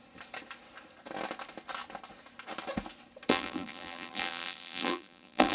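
Clear plastic wrapping and packing material rustling and crinkling as a wrapped bottle is pulled out of a box, louder in two stretches in the second half.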